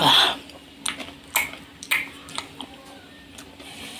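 Small flat spoon scraping and tapping inside a paper ice cream cup as ice cream is scooped, giving sharp clicks about twice a second. A brief, louder noisy sound comes right at the start.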